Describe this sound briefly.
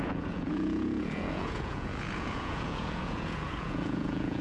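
Dirt bike engine heard from an onboard camera while riding a motocross track, its pitch rising and falling in steps as the rider works the throttle and gears.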